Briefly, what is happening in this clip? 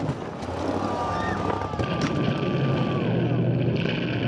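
A mud-drag truck's engine revving hard at full throttle.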